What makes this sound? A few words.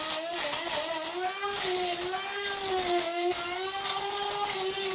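stick blender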